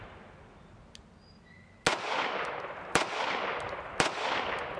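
Grand Power X-Calibur pistol fired in slow, paced shots, the first from double action after the hammer is dropped. Three sharp shots about a second apart start about two seconds in, and a fourth comes at the very end, each trailing off in a long fading echo.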